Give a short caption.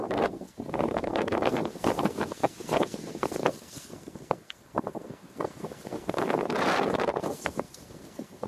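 Wind buffeting the microphone of a camera mounted on a semi-crawler tractor, in loud surging gusts with crackle, over the tractor and its rear-mounted levee-coating machine working the soil.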